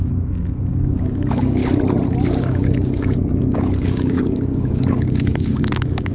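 Hands splashing and sloshing in shallow lake water at a concrete edge, a rapid run of small splashes between about a second and a half and five and a half seconds in, over a steady low rumble.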